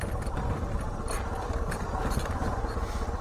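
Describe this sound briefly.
Suzuki DR dual-sport motorcycle's single-cylinder engine running steadily while riding off-road, with wind rumble on the microphone and frequent short clicks and knocks over the rough ground.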